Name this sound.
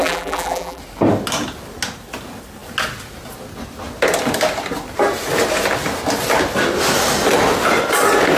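puppy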